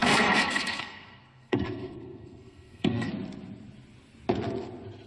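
Four heavy thuds of blows land about a second and a half apart, each sudden and then dying away slowly.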